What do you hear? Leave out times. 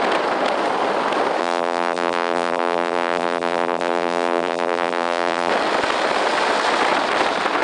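Steady, loud wind rush and buffeting on the microphone of a camera riding on a moving motorcycle, mixed with road noise.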